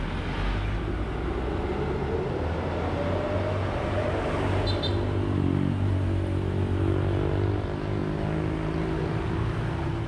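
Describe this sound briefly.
Continuous city road traffic: cars and motorcycles passing close by, their engines and tyres steady under a constant hum.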